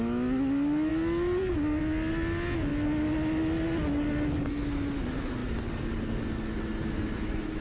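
BMW S1000RR inline-four sportbike accelerating hard at full throttle, its engine note climbing steeply for about two seconds. It then drops in pitch with quick upshifts about three times, settling into a steady high-speed drone under heavy wind noise.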